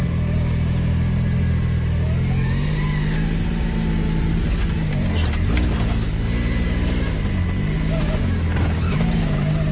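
A Can-Am Maverick X3 side-by-side's turbocharged three-cylinder engine, heard from inside the open cab, is held low at first and then eased up and down in short throttle blips as the machine crawls up a rocky, rutted climb. A sharp knock, like the chassis or a tyre striking rock, comes about five seconds in.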